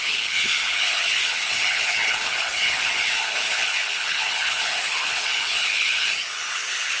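Handheld electric angle grinder cutting into the steel shell of a large Copeland hermetic compressor: a loud, steady grinding whine of the disc in the metal, which changes in tone about six and a half seconds in.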